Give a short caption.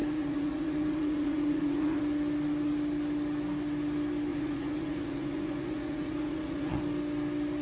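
Steady electric hum from an ANCA MX7 Linear CNC tool and cutter grinder standing powered up.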